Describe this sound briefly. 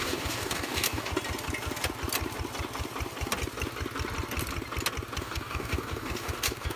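Single-cylinder diesel engine of a two-wheel walking tractor running steadily under load as it pulls a disc plough, a fast even run of firing pulses.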